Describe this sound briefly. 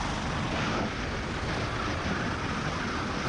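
Racing kart engine running hard, heard from a camera mounted on the kart. The sound is loud and continuous, and it drops out briefly a few times, around the corners.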